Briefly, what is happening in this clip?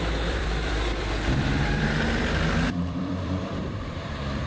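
Classic car engines running and accelerating away one after another, with the pitch rising through the gears several times. The first is a 1982 Citroën 2CV6 with its small air-cooled flat-twin engine.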